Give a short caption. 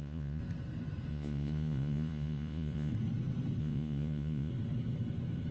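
Boeing 737 airliner climbing out, heard inside the cabin: the steady low rumble of the jet engines and airflow.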